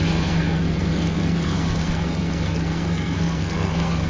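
Mercury outboard motor running steadily at trolling speed, a constant low hum, with the wash of the boat's wake underneath.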